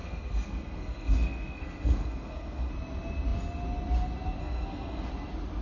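Double-decker electric tram running along its tracks, heard from inside on the upper deck: a low rumble with occasional knocks, and a faint whine that rises slowly in pitch.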